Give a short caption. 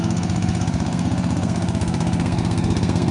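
Single-cylinder diesel engine of a công nông two-wheel tractor cart running steadily under heavy load while pulling a loaded trailer, with an even chugging beat and black exhaust smoke.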